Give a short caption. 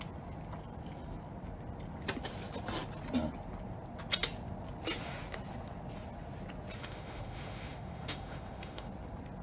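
A plastic spoon scraping and tapping against a disposable takeout food container while eating, in scattered short clicks and scrapes over a steady low room hum.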